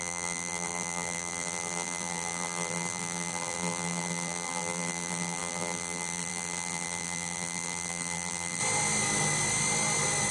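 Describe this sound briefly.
Home-built CNC router's belt-driven spindle running with a steady high-pitched whine while a small bit bores a hole in plywood.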